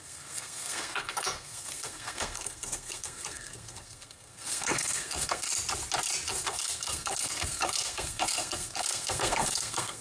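Socket ratchet clicking while working the rusty castle nut on an outer tie rod end's ball stud: a few scattered clicks at first, then fast, steady clicking from about halfway on. The stud is turning along with the nut rather than the nut coming off.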